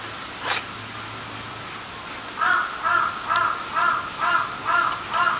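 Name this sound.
crow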